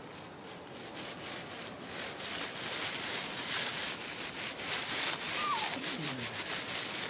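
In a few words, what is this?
monkeys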